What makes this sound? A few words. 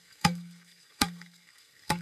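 chopping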